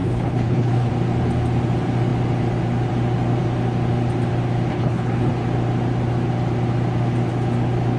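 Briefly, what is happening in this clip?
Steady low mechanical hum with a faint hiss, unchanging in level and pitch.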